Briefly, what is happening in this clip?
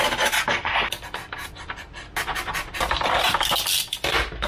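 Depron foam wing pieces being handled, rubbed and scraped on a wooden table.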